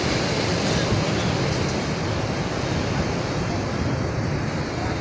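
Steady rush of heavy surf breaking on the beach, with wind on the microphone.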